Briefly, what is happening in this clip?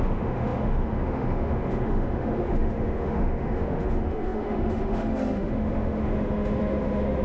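A 2015 Gillig Low Floor transit bus's Cummins ISL9 diesel and Allison B400R automatic transmission running as the bus drives.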